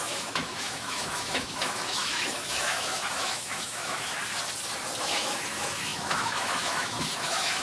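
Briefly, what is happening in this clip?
Water spraying steadily from a handheld shower sprayer onto a long-haired cat's coat in a bathtub, with water splashing as the fur is soaked.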